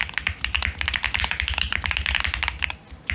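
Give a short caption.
Fast typing on an OwLab Jelly Evolv mechanical keyboard with an FR4 plate, full foam, broken-in lubed Gateron Ink Black V2 linear switches and GMK keycaps.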